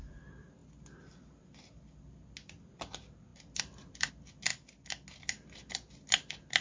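Scissors snipping through a plastic decal transfer sheet: quiet at first, then a run of short sharp snips, about two a second, growing louder toward the end. The sheet is hard to cut, which the cutter puts down to dull scissors.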